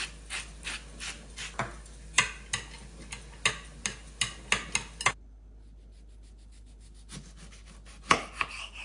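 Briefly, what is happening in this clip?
A hand-twisted salt mill grinding salt crystals over shredded carrots.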